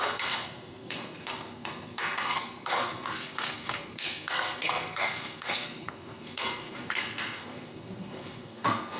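Metal spoon clicking and scraping against bowls while fresh baker's yeast is crumbled into a plastic mixing bowl: a quick, uneven run of small taps and scrapes for about six seconds, then a couple of separate knocks near the end.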